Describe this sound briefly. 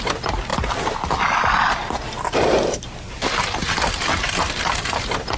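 A horse's hooves clopping and stamping irregularly on a hard floor.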